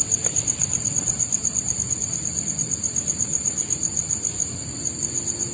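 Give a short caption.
Crickets chirping: a steady, high-pitched trill made of rapid, even pulses.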